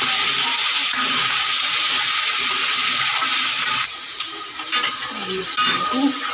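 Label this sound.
frying food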